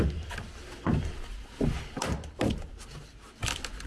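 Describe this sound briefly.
A worn, rotted wooden stair tread being knocked loose and pulled out: about nine irregular hollow wooden knocks and thuds.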